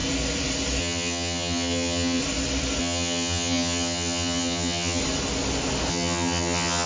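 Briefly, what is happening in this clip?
Steam locomotive Wee Georgie Wood standing in steam: a steady hiss with a low hum.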